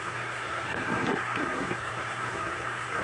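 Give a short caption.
Bathwater splashing and dripping in short irregular bursts as a cat in a swim ring is held and rubbed in the tub, over a steady low hum.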